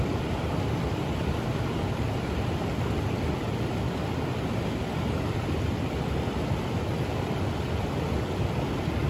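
A small waterfall and rapids in a rocky stream, a steady rush of water that cuts in suddenly at the start.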